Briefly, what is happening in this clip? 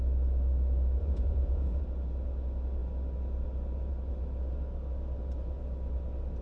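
Large tractor-trailer truck running down a steep downhill grade.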